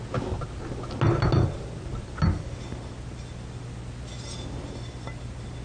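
Metal sprocket clinking against the bicycle wheel's hub and spokes as it is lined up by hand: a light click, then two sharp clinks a little over a second in and one more about a second later, followed by a faint rustle.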